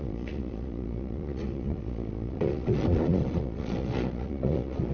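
Small items being handled: a cluster of soft knocks and rustles a little over halfway, then a few more near the end.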